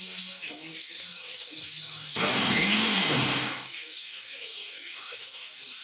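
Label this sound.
mixer grinder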